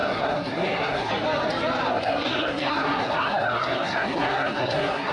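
Crowd chatter: many people talking at once in a packed room, with no single voice standing out.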